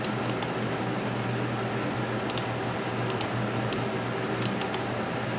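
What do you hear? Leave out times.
Computer mouse clicking: about a dozen light, faint clicks, several in quick pairs.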